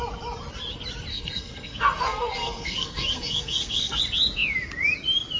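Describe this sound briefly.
Wild songbirds calling.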